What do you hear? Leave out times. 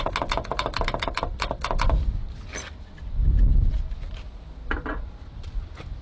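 Hands working on a car's fuel filler flap mechanism: metal parts and tools clinking and knocking.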